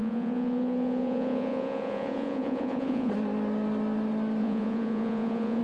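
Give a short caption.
Honda Civic Type R FN2's 2.0-litre four-cylinder with a Martelius aftermarket exhaust, heard from inside the cabin, accelerating through the gears.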